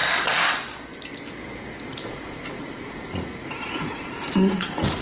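Wet mouth sounds of eating curry and naan: chewing and lip smacks, a cluster of them in the first half-second and a few more near the end, with a short hum about four and a half seconds in.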